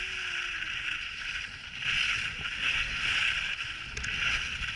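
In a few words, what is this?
skis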